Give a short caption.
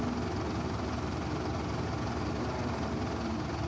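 Crawler dozer's diesel engine idling steadily, an even drone that holds the same speed throughout.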